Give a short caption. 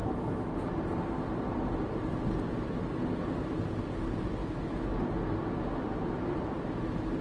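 Steady road noise inside a car cruising on a motorway at about 60 mph: tyre roar and engine hum, even in level throughout.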